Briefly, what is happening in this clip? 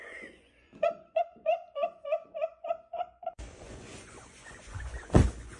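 A person laughing in a high voice: a rising whoop.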